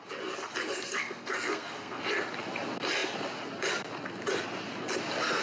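Wet mouth sounds of a person eating a whole octopus: irregular smacks, sucks and squelches, about one or two a second.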